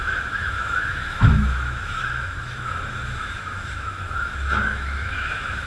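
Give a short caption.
Radio-controlled touring cars lapping an indoor track, heard as a steady high whine.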